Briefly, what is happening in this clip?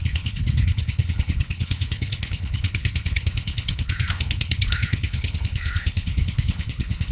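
An engine running steadily at idle, with a fast, even pulse.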